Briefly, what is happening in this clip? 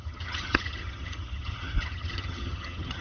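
Small waves sloshing and lapping against a stand-up paddleboard close to the microphone, with a steady low wind rumble on the microphone and scattered small splashy clicks.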